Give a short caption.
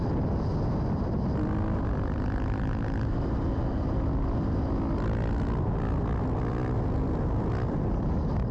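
KTM EXC-F four-stroke single-cylinder dirt bike engine running under the rider, loud and continuous, its pitch rising and falling with the throttle.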